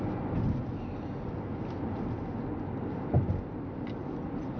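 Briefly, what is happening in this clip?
Steady road and tyre noise inside the cabin of a Tesla Model X driving at road speed, with no engine note. A few short knocks and clicks break in.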